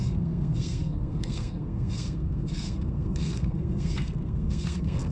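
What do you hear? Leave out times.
Fly line being stripped in by hand through the rod guides during a retrieve.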